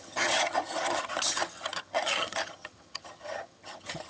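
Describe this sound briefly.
Thin plastic blister tray crinkling and scraping as small plastic and metal top parts are pried out of it by hand, with small clicks among the rubbing. The sound comes in irregular bursts with a few short pauses.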